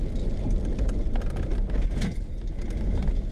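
Car driving on a dirt track, heard from inside the cabin: a steady low rumble of engine and tyres with scattered ticks and knocks.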